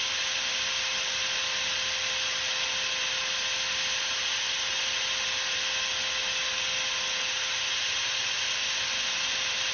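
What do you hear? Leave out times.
Metal lathe running steadily with a high motor whine, while abrasive paper is held against the spinning brass-and-steel part, giving a continuous hissing rub.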